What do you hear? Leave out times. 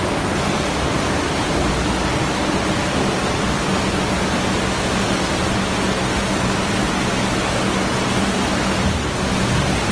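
Wastewater rushing through the channel of a Blue Whale micro bar screen: a steady, loud rush of water, with a steady low hum under it.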